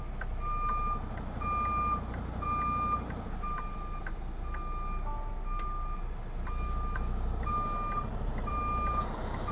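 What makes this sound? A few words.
reversing alarm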